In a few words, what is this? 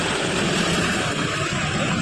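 SUV engine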